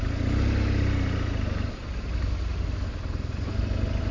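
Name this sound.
motorcycle engine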